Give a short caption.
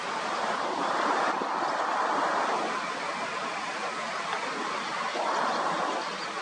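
Sea surf washing on a beach.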